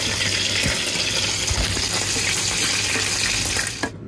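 Lamb kofta kebabs sizzling in hot oil: a steady sizzle with faint scattered crackles.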